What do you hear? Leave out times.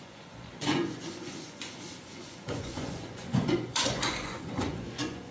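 Kitchen cooking noises: a spoon stirring and scraping in a steel pot of tomatoes.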